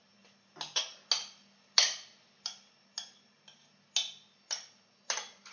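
A hand knocking on the base of an upturned bowl, about a dozen sharp taps roughly half a second apart, to shake sticky bread dough loose into a stainless-steel mixer bowl.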